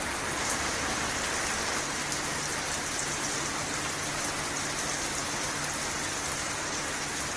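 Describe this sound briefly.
Steady rain falling, an even hiss with scattered individual drop ticks.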